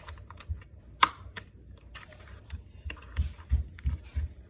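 Small plastic LEGO bricks clicking and tapping as they are handled and pressed together, with one sharper click about a second in. A few dull knocks come between about three and four and a half seconds in.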